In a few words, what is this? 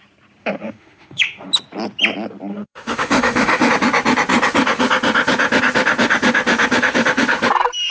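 otter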